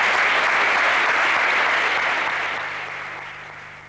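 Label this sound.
applause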